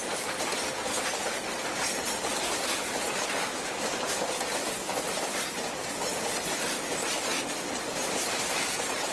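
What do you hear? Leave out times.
Loaded coal hopper wagons rolling past close by, their wheels clattering rapidly over the rail joints.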